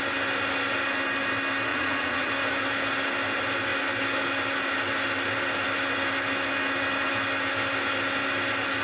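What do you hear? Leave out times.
Metal lathe running steadily under power while a form tool cuts a rounded corner on the spinning metal workpiece.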